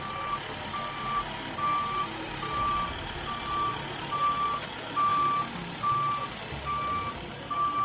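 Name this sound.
backup alarm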